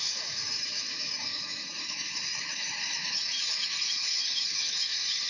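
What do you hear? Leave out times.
Large band saw running and cutting through a block of wood: a loud, steady, high-pitched hiss of the blade in the wood.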